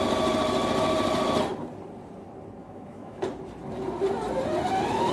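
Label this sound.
sewing machine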